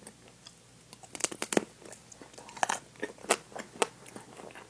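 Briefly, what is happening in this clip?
Biting and chewing chocolate-coated ice cream bars with a crunchy nut coating, close to a clip-on microphone.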